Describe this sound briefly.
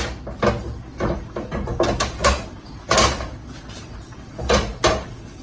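Kitchen clatter of utensils and containers.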